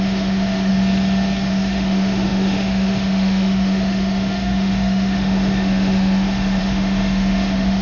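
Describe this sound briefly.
Electric treadmill running at a steady speed: the motor's even low hum over the whir of the moving belt.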